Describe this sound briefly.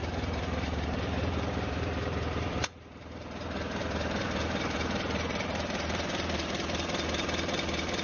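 Daewoo forklift's engine, fuelled from a propane tank, idling steadily.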